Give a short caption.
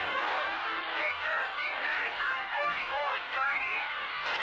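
CB radio receiver hiss with faint, garbled voices of distant skip stations overlapping in the noise: the far station has faded into the static.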